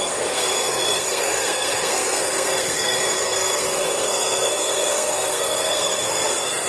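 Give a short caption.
The air bed's own corded electric air pump runs steadily with a high-pitched whine and a rush of air as it inflates the air mattress.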